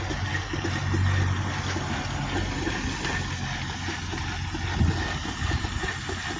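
Live-steam model locomotive in steam on a test stand: a steady hiss of steam with a low running rumble underneath and a few light knocks in the second half.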